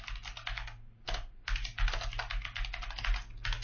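Typing on a computer keyboard: a quick run of keystrokes with a brief pause just over a second in, over a steady low hum.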